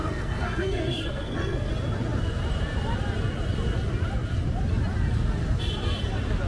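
Busy street traffic, mostly motorcycles and cars running at low speed, a steady low rumble mixed with crowd chatter. A few short high-pitched tones cut through it, about a second in and twice more near the end.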